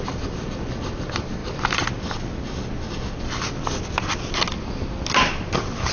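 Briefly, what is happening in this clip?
Pencil lead scratching across paper in many short, quick strokes, laying in fur lines on a drawing.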